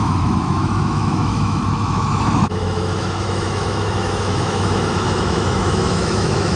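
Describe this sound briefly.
Heavy diesel engines of a Case IH 620 Quadtrac tractor and a John Deere 200C LC excavator running steadily under load while the tractor pulls a dirt scraper as it fills.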